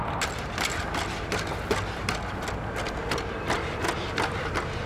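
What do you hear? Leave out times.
Boston Dynamics Spot robot dog walking, its feet tapping the ground in a quick, irregular patter of light steps over a steady background hum.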